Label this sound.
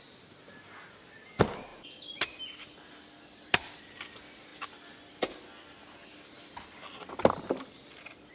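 digging tool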